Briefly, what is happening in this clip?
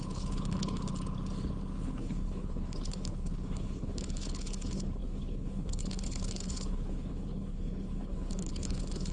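Outboard boat motor running steadily at trolling speed, a low even drone.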